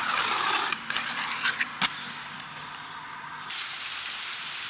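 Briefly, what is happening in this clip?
Aggressive inline skate wheels rolling over rough concrete, a gritty hiss that swells and fades several times, with a few sharp clacks of skates hitting the ground.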